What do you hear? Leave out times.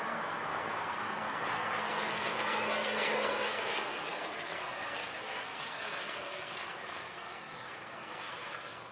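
E-flite F-18's 80mm electric ducted fan whining as the model jet flies overhead.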